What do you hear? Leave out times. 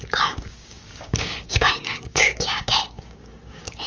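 A girl whispering in Korean, talking steadily with short pauses.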